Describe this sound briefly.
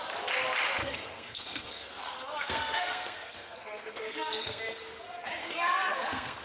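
A basketball bouncing on a sports-hall court during live play, with repeated sharp strikes, mixed with shouting voices in the large hall.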